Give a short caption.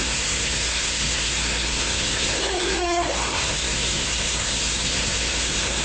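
Bison burger patties sizzling steadily in hot fat in a skillet.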